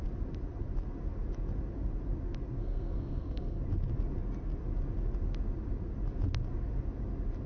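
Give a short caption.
Steady low rumble of a car's tyres and engine heard inside the cabin while driving.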